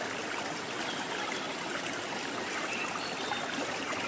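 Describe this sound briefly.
Steady sound of running water, like a flowing stream, with no breaks or changes.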